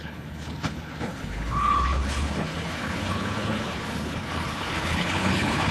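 CAT 725 articulated dump truck's C11 diesel engine running, revving up about two seconds in as the truck pulls away under power and staying louder after.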